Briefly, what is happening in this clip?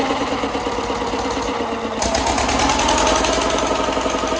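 A boat's engine running steadily with a fast, even chugging, driving the boat along a narrow creek.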